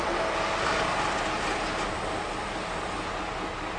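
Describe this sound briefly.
Steady running rumble of a moving diesel locomotive, heard from its walkway, with faint wavering tones in the noise.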